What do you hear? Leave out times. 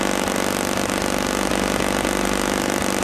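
Engine of a 1955 Bucyrus-Erie 15-B cable shovel running steadily.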